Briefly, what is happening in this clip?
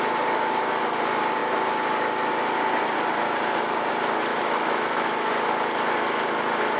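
Riding lawn mower engine running steadily at an even speed.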